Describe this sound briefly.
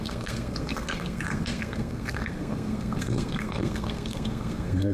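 A French bulldog chewing and licking food off a plate and the floor: many quick wet smacks and clicks.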